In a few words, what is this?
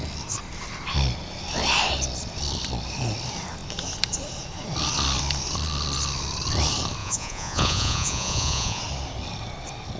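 voice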